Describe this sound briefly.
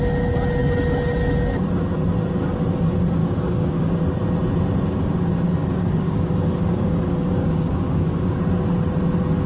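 Helicopter engine and rotor noise heard from aboard the aircraft: a steady drone with a constant high whine.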